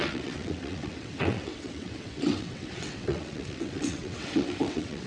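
A leather shoulder strap being clipped onto a leather handbag: scattered light clicks and knocks of the clasp hardware with soft rustling, and a short ringing tone near the end.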